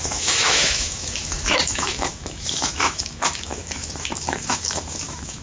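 Several puppies lapping and smacking at wet puppy mush in a stainless steel feeding pan: faint, irregular little clicks and wet smacks, several a second.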